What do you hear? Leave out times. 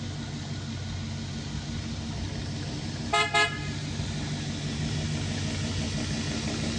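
A customized 1941 Ford's engine rumbling steadily at low speed.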